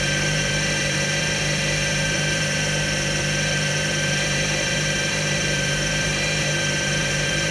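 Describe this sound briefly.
Hoover front-loading washing machine in a suds lock, excess foam holding it back from spinning: a steady hum with a thin motor whine.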